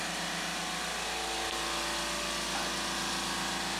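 Steady machine hum in the shop, holding several steady tones without change, with one faint tick a little under two seconds in.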